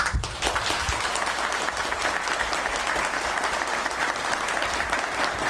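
Audience clapping, starting right after the end of a recited tribute and keeping up steadily.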